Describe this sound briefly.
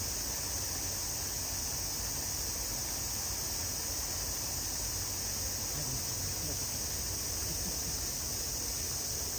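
Steady, high-pitched drone of a summer cicada chorus, unbroken and even throughout.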